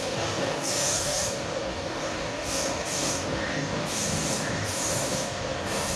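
Steady mechanical hum with short hissing bursts recurring every second or so, typical of running workshop machinery.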